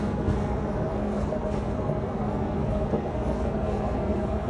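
Ship's engine-room machinery running, a steady loud drone with a faint hum.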